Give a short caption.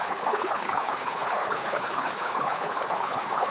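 Low, steady rush of running creek water: an even hiss with no other sound standing out.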